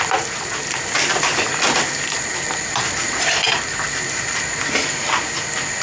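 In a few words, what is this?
spoon stirring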